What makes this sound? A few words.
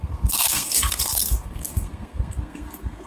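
pani puri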